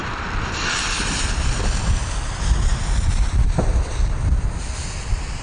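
Ground firework fountain (Diamond Mount Everest volcano) burning with a steady hiss as it sprays sparks, over wind rumbling on the microphone.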